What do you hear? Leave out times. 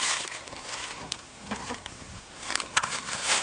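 Clear plastic bag crinkling and rustling in irregular bursts.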